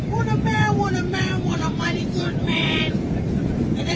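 Subway train running with a steady low rumble under a woman's raised, talking voice, with a brief higher-pitched sound about three seconds in.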